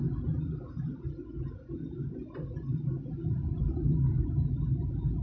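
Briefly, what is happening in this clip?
Low rumble of a car being driven, heard from inside the cabin.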